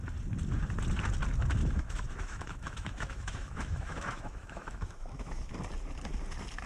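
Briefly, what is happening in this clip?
Mountain bike riding down a rough, slippery trail: a steady clatter of knocks and rattles from the bike over roots and rocks.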